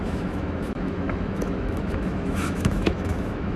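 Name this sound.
rustling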